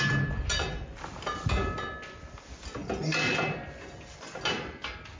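Steel grill guard insert scraping and clanking against the grill guard frame as it is worked into place by hand: about six metallic knocks and scrapes, several ringing briefly.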